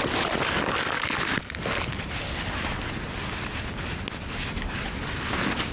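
Nylon stuff sack and rain jacket rustling and crinkling as they are pulled out of a backpack, loud for the first second and a half and then cut off, leaving faint handling noise with a single sharp click about four seconds in.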